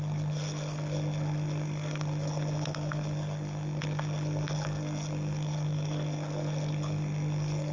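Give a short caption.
Steady low hum of aquarium equipment running.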